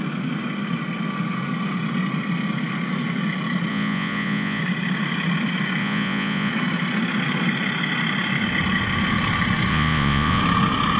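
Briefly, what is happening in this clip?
OO gauge model diesel locomotive D5100, a Class 24, running past hauling a train of tank wagons: a steady motor and engine drone over the rumble of wheels on the track.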